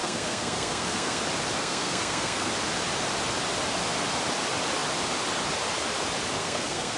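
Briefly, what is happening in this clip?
Water rushing steadily over rocks in a cascading stream below a waterfall, a constant even rush with no breaks.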